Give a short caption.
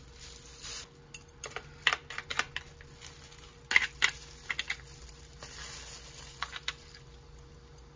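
Gloved hands handling soy-sauce-marinated crabs: wet crackling with sharp clicks and taps of shell.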